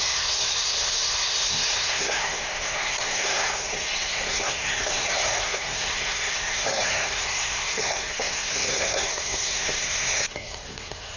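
Broccoli sizzling in hot oil in a metal kadai over a wood fire, with a metal spatula scraping and stirring it roughly once a second from about two seconds in. The sizzle cuts off abruptly near the end, leaving quieter outdoor ambience.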